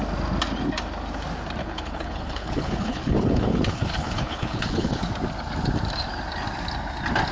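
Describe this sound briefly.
T-150 crawler tractor's diesel engine running steadily under load while pulling a multi-furrow plough.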